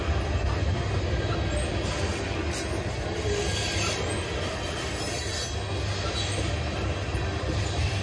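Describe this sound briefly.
Long manifest freight train rolling past: a steady low rumble of steel wheels on rail, with brief faint wheel squeals now and then.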